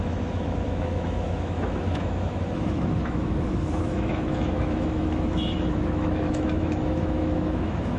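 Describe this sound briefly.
Diesel engines of heavy earthmoving machines (excavators and a road roller) running steadily, their pitch rising and falling as they work.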